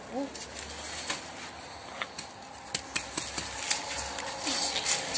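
Soil shaken off the roots of a pulled-up lettuce: soft scattered pattering and rustling, with a few light clicks.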